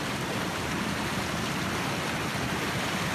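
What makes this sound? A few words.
waterfall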